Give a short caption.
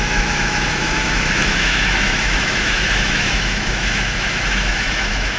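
Go-kart engine running steadily, heard from an onboard camera, with gusty wind rumble on the microphone.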